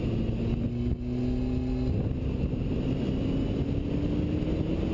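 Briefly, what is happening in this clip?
Yamaha motorcycle engine running steadily under way, with constant wind and road noise.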